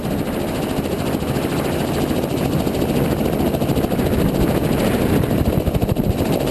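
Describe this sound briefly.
Helicopter engine and two-bladed main rotor at lift-off.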